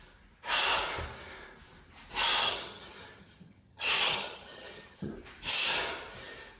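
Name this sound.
breathing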